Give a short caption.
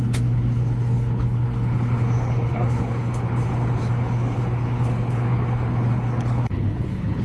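Cabin noise of a Shinkansen bullet train running at speed.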